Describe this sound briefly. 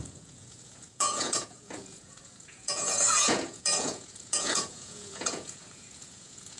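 Metal tongs tossing and stirring chow mein noodles in a metal kadai, scraping and knocking against the pan in about ten irregular strokes, with a faint sizzle from the hot pan between them.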